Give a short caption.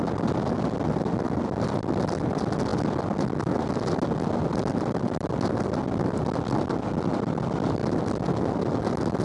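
Steady rushing noise of a steam-hauled train on the move, heard from inside a coach, with wind buffeting the microphone.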